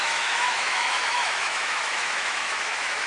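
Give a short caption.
Stadium crowd applauding, the clapping slowly dying down.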